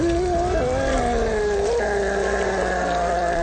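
A long held, wavering tone from the anime's soundtrack: one pitched sound that rises over the first second, then slowly sags and wavers.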